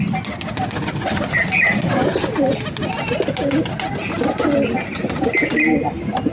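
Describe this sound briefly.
Domestic pigeons cooing.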